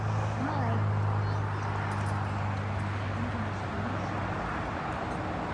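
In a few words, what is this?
voices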